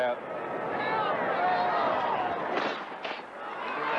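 Stadium crowd chatter, then the starter's pistol firing to start a sprint race: a sharp crack about three seconds in, with another about half a second later.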